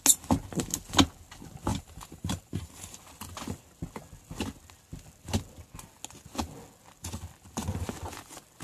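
Slime being squeezed and kneaded by hand, with faint irregular wet clicks and pops as two slimes are worked together.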